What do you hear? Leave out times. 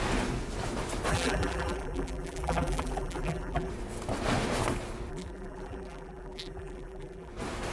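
Kittens scampering and scrabbling over plastic-backed puppy pads in a wire crate, making rustling and scratching scuffs in bursts. A steady faint hum runs underneath.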